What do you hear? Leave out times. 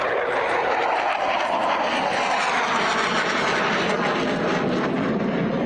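F-16 fighter jet's engine roaring continuously through a display manoeuvre.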